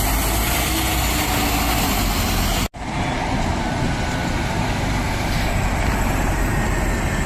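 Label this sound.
bus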